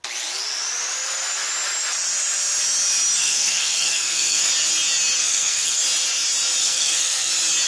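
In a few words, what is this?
angle grinder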